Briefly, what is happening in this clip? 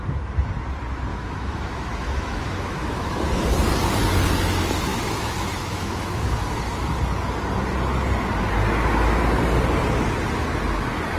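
Road traffic: several cars pass one after another, each swelling and fading.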